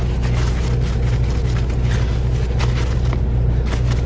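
Steady low drone of a semi truck's idling diesel engine, heard inside the cab, with light rustling and rubbing of paper towels wiping kitchen utensils.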